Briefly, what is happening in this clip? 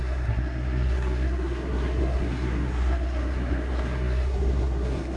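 Small boat's outboard motor running steadily under way, with wind and water rushing past.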